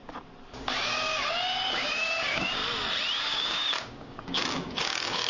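Red Milwaukee cordless power driver with a socket, driving a bolt through the rack to fasten the new rear fender. It runs in a long whining pull of about three seconds, its pitch dipping and recovering as the bolt takes load, then gives several short bursts of the trigger near the end as the bolt is snugged down.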